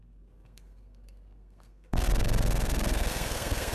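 A burst of rapid full-auto gunfire starts about halfway through, lasts about two seconds, and stops near the end. Before it there is only a low steady hum.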